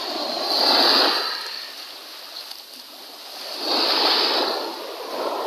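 Small waves washing up on a gravel beach, each wash swelling and fading over about a second: two strong ones, a few seconds apart, and a smaller one near the end.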